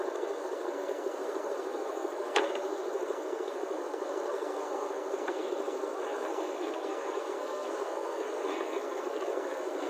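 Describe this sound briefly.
JCB backhoe loader's diesel engine running steadily as it digs earth and loads it into a tractor trolley.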